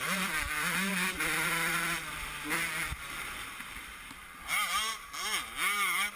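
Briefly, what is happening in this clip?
A 125cc two-stroke motocross bike's engine heard from on board, revving up and falling back again and again as the throttle is opened and shut through the turns and straights.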